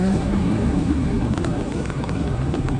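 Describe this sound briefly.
Audi RS3's turbocharged 2.5-litre five-cylinder engine with an Integrated Engineering intake pulling under throttle, heard from a microphone in the engine bay.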